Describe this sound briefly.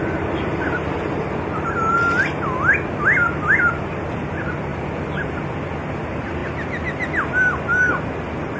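A songbird singing clear whistled notes with quick upward and downward slurs, in two short bursts.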